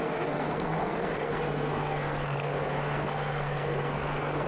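Electric immersion (stick) hand blender running steadily in a bowl, puréeing gazpacho, with an even motor hum.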